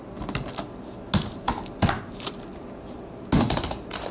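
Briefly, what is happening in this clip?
Computer keyboard typing: irregular keystrokes entering router commands.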